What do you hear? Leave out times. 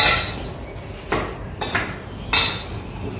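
Metal skimmer ladle knocking and scraping against the inside of a large kazan of cooked pilaf, in about seven sharp clinks with short ringing tails.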